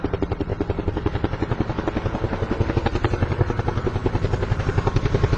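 Rapid, even rotor chopping like a helicopter, about eight beats a second, growing slightly louder toward the end.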